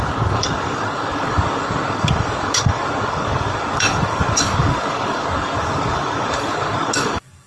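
Metal spoon clinking sharply against a glass plate and bowl now and then, about six times, as crumbly semolina churi is spooned out, over a steady background hiss. The sound cuts off suddenly near the end.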